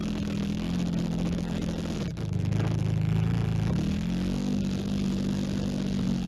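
ATV engine running under way, heard from the seat. Its pitch climbs, drops sharply about two seconds in as if shifting gear, then climbs again.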